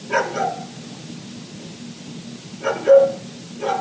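A neighbour's dog barking in short bouts, heard through closed windows: two quick barks just after the start, then a louder bark or two around three seconds in, and more barks beginning near the end.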